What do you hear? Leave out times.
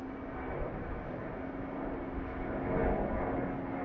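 Jet airliner passing overhead as it climbs.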